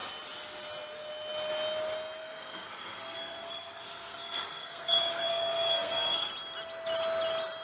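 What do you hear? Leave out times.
Whine of a Dynam Me 262 RC jet's electric ducted fans in flight overhead.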